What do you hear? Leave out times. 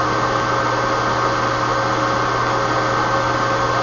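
Fans of a running desktop computer with its case open, giving a steady whir with a low hum and a few constant tones.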